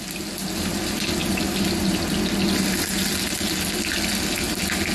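Onion frying in hot oil in a small pan, just added: a steady sizzling hiss with scattered crackles and pops.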